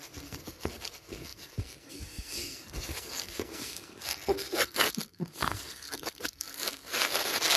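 Trouser fabric rustling and scratching in irregular bursts as a domestic shorthair cat paws and claws at a person's legs, with scattered clicks and a louder rustle near the end.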